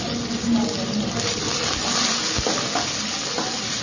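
Sliced onions, green chillies and ginger-garlic paste sizzling in hot oil in a metal kadai, a steady hiss. Near the end a spatula knocks in and starts stirring.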